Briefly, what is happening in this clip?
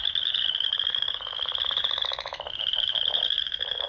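Frogs calling.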